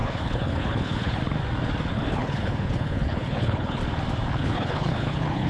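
Off-road vehicle engine running steadily under load, loud and close, its pitch rising and falling a little with the throttle.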